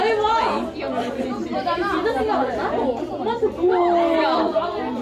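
Students chattering and talking over one another in a classroom, several voices at once. A little after three and a half seconds in, one voice holds a steady note for under a second.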